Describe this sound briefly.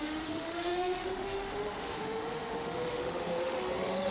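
Keihan electric train pulling away and accelerating. Its traction motors give a whine that rises steadily in pitch and grows louder, over the rumble of the wheels.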